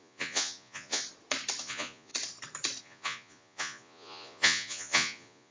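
Typing on a computer keyboard: a run of separate keystroke clicks at an uneven pace, with short gaps between bursts.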